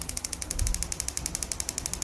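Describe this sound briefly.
Spark gap of a small homemade Tesla coil, a spark plug, firing continuously off a 3 V bug-zapper high-voltage module: a steady, rapid crackling rattle of many fast sparks.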